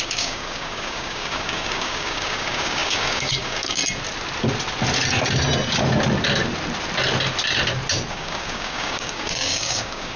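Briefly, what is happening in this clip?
Aristocrat Arcadian 65 mechanical slot machine in play: the reels spin and stop with repeated clicks and clunks from the mechanism. Pennies rattle and clatter into the metal payout tray.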